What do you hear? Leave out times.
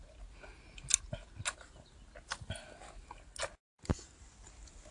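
A person chewing and biting crunchy food, quietly, with about half a dozen sharp crunches spread out at irregular moments.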